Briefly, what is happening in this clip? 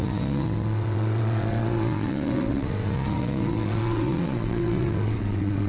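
Nissan VR38 twin-turbo 3.8-litre V6 race engine heard from inside the cockpit, running hard up a hill climb, its note rising and falling.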